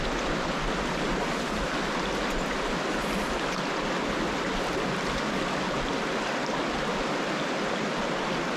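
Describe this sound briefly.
Steady rush of flowing water from a mountain trout stream.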